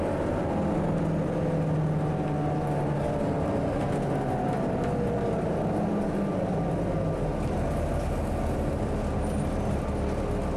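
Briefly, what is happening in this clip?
2006 New Flyer D40i diesel city bus heard from inside the passenger cabin while under way.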